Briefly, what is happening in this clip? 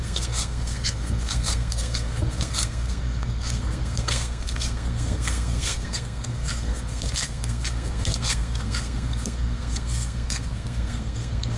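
Wooden knitting needles clicking and sliding through fuzzy yarn as garter-stitch rows are knitted.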